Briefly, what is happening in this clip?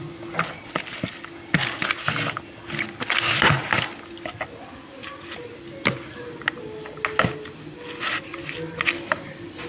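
A metal spoon stirring and tossing cooked instant noodles with their seasoning in a bowl: irregular soft scraping and rustling, with sharp clicks of the spoon against the bowl now and then.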